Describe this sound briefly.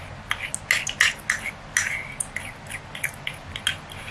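Kitchen utensils knocking and scraping on a cake.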